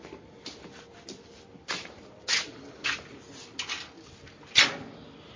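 Metal clanks and clicks from an iron gate's latch being worked and the gate pushed open. It is a run of sharp knocks, the loudest about four and a half seconds in.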